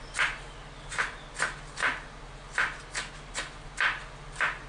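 Knife chopping and slicing mature galangal on a cutting board: about ten sharp, separate knocks, roughly two a second at an uneven pace.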